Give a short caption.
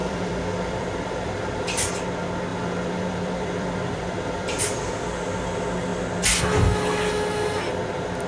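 M7 railcar toilet going through its flush cycle: several short hissing bursts of rinse water into the stainless-steel bowl over the railcar's steady hum.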